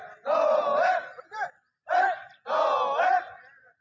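Male voices shouting a rhythmic drill cadence while marching, in a repeating pattern of short and drawn-out calls about every second.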